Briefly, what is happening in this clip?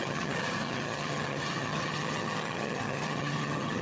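Rock crawling buggy's engine revving up and down in repeated bursts as it claws up a rock face.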